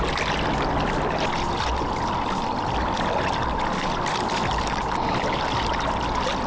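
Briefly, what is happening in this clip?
Kayak paddles dipping and splashing in lake water, with water trickling off the blades, under a faint steady hum.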